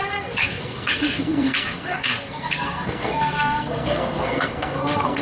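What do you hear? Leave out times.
A metal spatula scraping and clanking irregularly against a steel wok as nasi goreng is stir-fried and sizzles over the flame.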